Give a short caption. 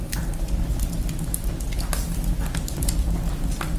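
Wood fire burning in a fireplace, crackling with frequent sharp pops over a steady low rumble.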